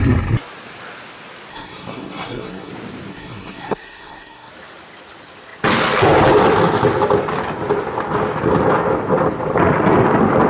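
Thunderstorm: a sudden loud thunderclap with a deep rumble just after the start, then a softer hiss of rain. About halfway, another sudden loud crash of thunder sets in and rolls on for several seconds.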